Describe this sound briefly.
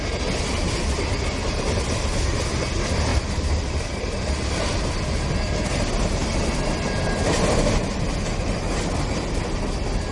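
Freight train of boxcars, gondolas and covered hoppers rolling past: a steady rumble and rattle of steel wheels on the rails.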